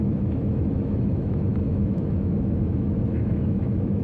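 Airbus A320 cabin noise on the landing approach: the steady drone of the jet engines and rushing air, heard through the cabin near the wing, with a low, even hum running under it.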